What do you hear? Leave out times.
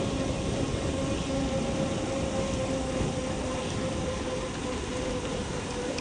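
Sped-up audio of a bicycle ride on a paved trail.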